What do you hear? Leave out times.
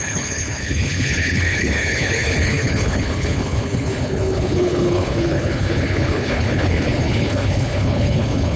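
A TGV 2N2 double-deck high-speed electric train passing.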